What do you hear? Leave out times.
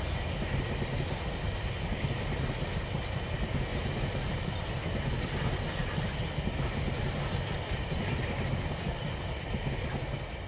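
Container wagons of a freight train rolling past on the rails: a steady rumble of wheels with a continuous high-pitched ringing from the wheels.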